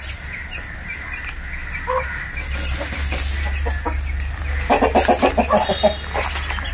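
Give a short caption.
Aseel chickens clucking.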